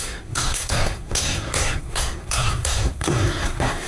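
Kitchen knife cracking through the thick rib bones of a large grass carp: a quick, irregular run of sharp clicks, about three a second.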